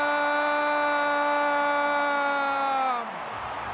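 A male football commentator's long goal call: one high shout held on a single note, which falls away a little past three seconds in.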